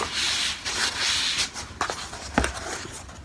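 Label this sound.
foam handling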